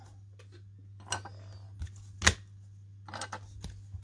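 Hard plastic card holders being handled on a tabletop: a few light clicks and knocks, the sharpest about two and a half seconds in, with some small ticks near the end.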